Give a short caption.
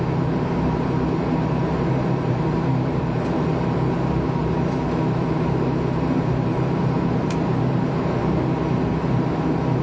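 Bombardier Q400's turboprop engine and six-bladed propeller running at low power as the aircraft taxis, heard from inside the cabin beside the engine: a steady drone with several steady humming tones layered in it.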